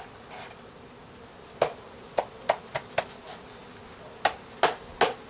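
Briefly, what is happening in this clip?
Russian-Carniolan honey bees buzzing steadily as a package of bees is shaken into a hive.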